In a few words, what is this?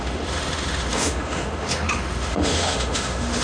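tableware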